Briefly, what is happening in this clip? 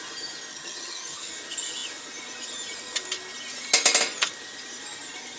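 Hand-tool work on a steel railing post's base fastening: a few clicks.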